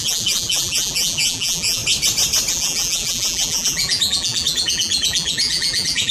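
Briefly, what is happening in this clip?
Lovebird giving a long, very rapid, high-pitched chattering trill.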